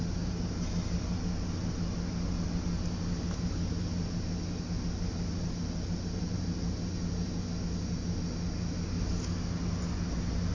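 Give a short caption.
Steady low electrical hum with a high hiss from workbench equipment.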